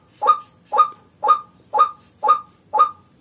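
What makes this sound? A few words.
rail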